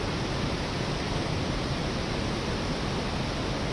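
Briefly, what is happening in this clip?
Steady rushing of water pouring over a concrete dam's overflow section, an even unbroken roar with no rise or fall.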